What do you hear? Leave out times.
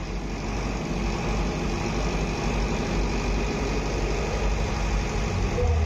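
50 kVA diesel generator set running, with a deep, unevenly pulsing low rumble.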